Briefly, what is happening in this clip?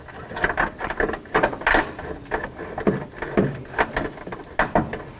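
Exterior side mirror assembly and its wiring cable being handled and slid free of a truck door: irregular small clicks, taps and rustles.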